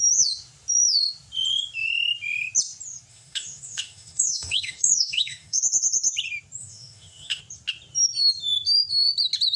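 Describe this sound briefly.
Male hill blue flycatcher singing in full voice: quick, varied high whistled phrases with sliding notes and fast trills, broken by short pauses.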